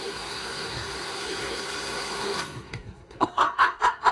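Small quadcopter drone hovering, its motors and propellers giving a steady whining hum. After it cuts off, a quick run of about five short, loud cries follows.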